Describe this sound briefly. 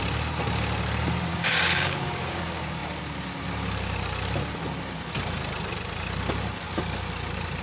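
Massey Ferguson 260 Turbo tractor (Millat-built) diesel engine running under load while it hauls a loaded sand trolley, with the engine note rising and falling.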